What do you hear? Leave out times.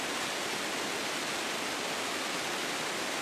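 Whitewater cascading over rocks at a small waterfall: a steady, unbroken rush of water.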